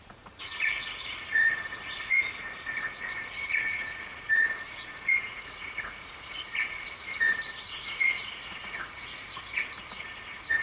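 Recorded kiwi call played back from an mp3: a long series of sharp repeated whistling calls, roughly one every second, starting about half a second in and stopping just before the end.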